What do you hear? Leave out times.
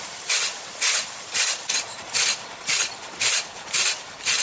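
Automatic band saw blade sharpener at work.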